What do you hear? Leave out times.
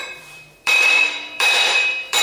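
A hammer striking old lug studs to drive them out of a square-body Chevrolet K20's wheel hub.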